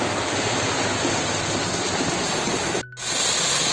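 A steady rushing hiss, then a brief break about three seconds in, after which okra sizzles in hot oil in an aluminium pan.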